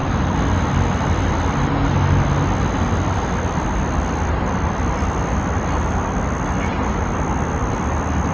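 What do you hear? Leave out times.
Steady background noise: a low rumble with a constant thin high-pitched tone above it, with no clicks or distinct events.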